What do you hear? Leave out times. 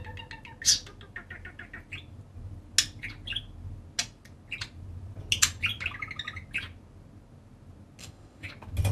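Pet budgerigars chattering.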